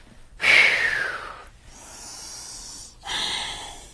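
A man breathing deeply and audibly while stretching forward in a yoga pose. There is a loud, breathy rush about half a second in, then a quieter hissing breath, and another shorter breath near the end.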